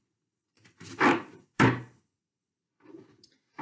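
A tarot deck being shuffled by hand, with two sharp taps of the cards about half a second apart a little over a second in, and faint card noises near the end.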